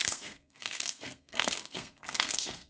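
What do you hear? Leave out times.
Thick crunchy slime studded with small beads being squeezed and kneaded by hand, giving sharp cracks and pops.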